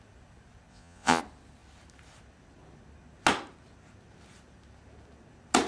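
Three sharp slaps about two seconds apart: a pair of buff gauntlet gloves being slapped against a hand.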